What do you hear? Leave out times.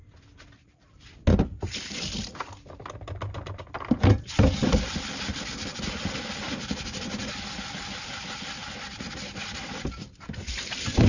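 Light scrapes and clicks as a cloth wipes out a cast iron pot.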